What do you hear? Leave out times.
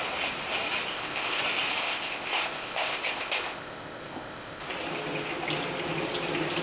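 Clear plastic bags crinkling and rustling as they are handled, with a few sharp clicks.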